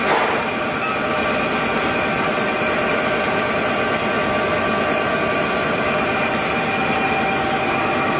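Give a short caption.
CNC lathe turning a metal part: the spindle runs and the cutting tool shears off curled chips, a steady machine sound with several steady tones over a noisy bed.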